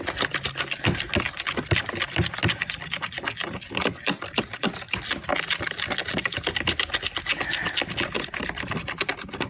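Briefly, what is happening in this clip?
A utensil stirring a wet white-glue and paint mixture in a bowl, a continuous run of quick scraping and clicking strokes.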